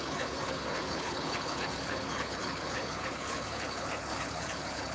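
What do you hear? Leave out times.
Massey Ferguson 260 tractor's three-cylinder diesel engine running steadily under load, with the clatter of a tractor-mounted potato digger's shaking chain elevator sifting soil and potatoes.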